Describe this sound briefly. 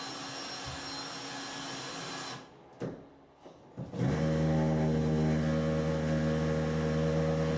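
Electric drill boring mounting holes in a bathroom wall for towel radiator brackets, with a vacuum cleaner running alongside to catch the dust.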